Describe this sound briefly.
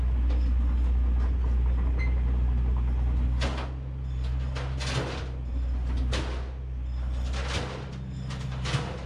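Diesel engine running steadily at idle.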